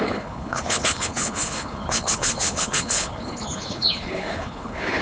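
Kittens with their mother cat in a box: two runs of quick, rhythmic wet rasping strokes, about six a second, and a short high kitten mew falling in pitch about three and a half seconds in.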